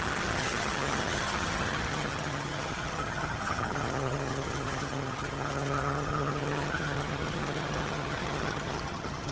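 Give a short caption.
Toyota MR2's engine working hard through an autocross run.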